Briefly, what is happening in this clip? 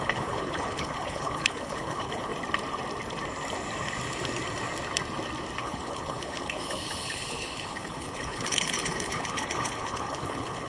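Underwater ambience heard through a diving camera's housing: a steady muffled hiss with scattered sharp clicks, broken a few times by short bursts of bubbling.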